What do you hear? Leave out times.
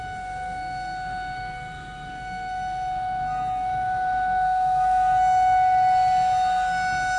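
Federal Signal 2001-SRNB outdoor warning siren sounding a steady single tone during a scheduled test.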